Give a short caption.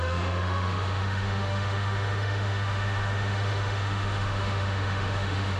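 Hyundai i20 N Rally1 Hybrid's turbocharged four-cylinder engine, heard onboard.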